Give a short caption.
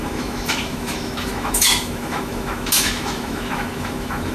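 A few sharp clicks or taps.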